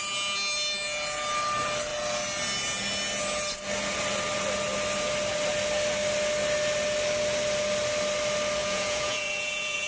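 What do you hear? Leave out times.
Double-end CNC tenoning machine running, its cutter-head spindles giving a steady whine over the rasp of wood being cut.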